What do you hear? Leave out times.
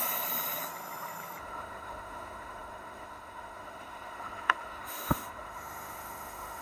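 Scuba diver breathing through a regulator underwater: short hisses of inhalation and two longer, louder rushes of exhaled bubbles, with a few sharp clicks.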